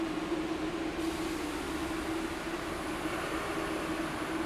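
MBTA Red Line subway train running along the platform: a steady hum over a constant rumbling noise.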